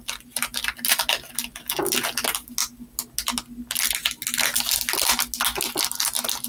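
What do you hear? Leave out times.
Foil wrapper of a Pokémon TCG booster pack crinkling and crackling in quick, irregular spurts as someone struggles to tear it open.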